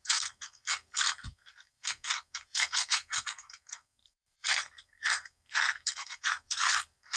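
Fully 3D-printed PLA Rubik's cube being turned by hand: its unlubricated plastic layers click and clatter in quick, irregular bursts, with a short pause about halfway through. The parts are still rough and not yet worn in.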